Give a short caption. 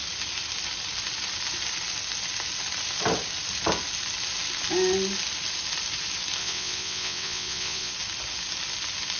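Potato chips and chicken burger patties frying in hot oil in two pans on a gas hob: a steady sizzle.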